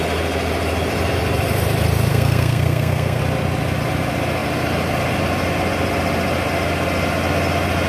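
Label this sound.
truck engine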